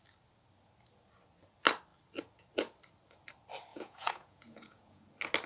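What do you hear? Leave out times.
Coloured chalk being bitten and chewed close to the microphone.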